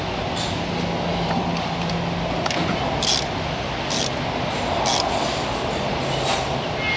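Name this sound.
hand tools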